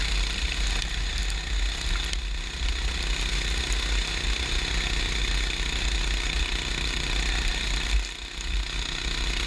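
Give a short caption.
Junior sprint car engine running hard at racing speed, a steady, rapid rattling drone that dips briefly a few times.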